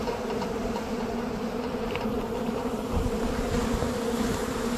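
A honeybee swarm buzzing in a steady, even hum, with many bees flying around the cluster close to the microphone.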